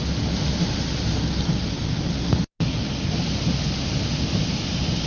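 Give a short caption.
Torrential downpour: heavy rain falling steadily, with a deep rumble underneath.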